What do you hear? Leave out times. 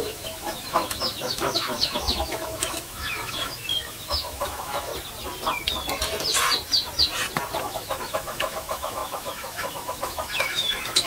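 Chickens clucking, with quick runs of short high chirps throughout.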